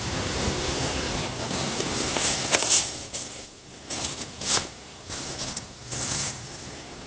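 Footsteps and shuffling on dry fallen leaves: a handful of short crunching rustles, bunched between about two and six and a half seconds in.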